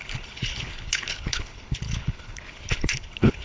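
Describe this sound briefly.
Footsteps through dry grass and rock, with dead branches cracking, snapping and scraping close to the microphone.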